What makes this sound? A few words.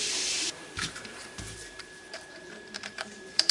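toy top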